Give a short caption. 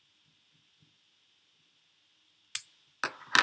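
A few light clicks.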